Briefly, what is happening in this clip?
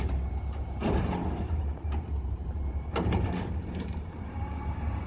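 Autocar ACX garbage truck with an Amrep automated side-loader: its natural-gas engine runs steadily while the hydraulic arm works a cart, with repeated loud bangs and high metallic squeals.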